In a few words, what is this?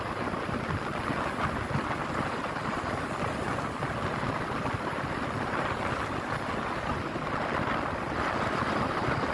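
wind noise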